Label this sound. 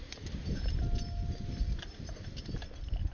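wind and carabiners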